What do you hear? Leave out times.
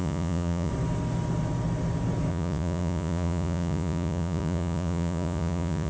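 Goodman gas furnace running, a steady low hum with a steady higher tone over it. Scattered light clicks and knocks come from hands working the plastic condensate pump and its drain tubing.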